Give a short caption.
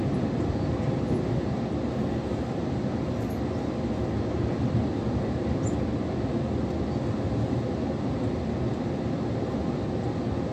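Passenger train running at speed, heard from inside the carriage: a steady rumble of wheels and running gear with no clear beat, broken only by a few faint ticks.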